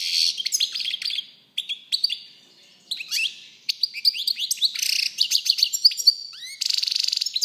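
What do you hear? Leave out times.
European goldfinch singing.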